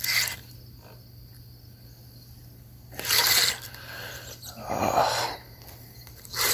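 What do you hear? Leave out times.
Handling noise from an angler playing a hooked carp on a spinning rod: hands, sleeve and rod rubbing and scraping close to the microphone in five short bursts.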